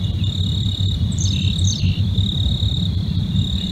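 Insects trilling in the marsh grass: a faint, high, steady buzz that breaks off briefly every second or so. Two quick falling chirps come about one and a half seconds in, over a low rumble.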